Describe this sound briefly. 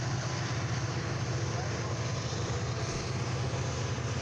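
Union Pacific double-stack container freight train rolling past with a steady rumble of wheels on rail.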